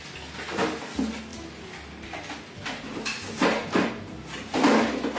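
Kitchen freezer being opened and shut, with several knocks of packaged frozen food being put in. The knocks are loudest about four and a half seconds in.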